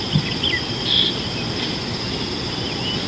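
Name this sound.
insects and birds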